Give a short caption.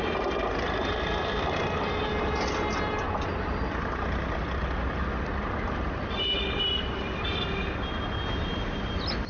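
Passenger coaches rushing past at speed.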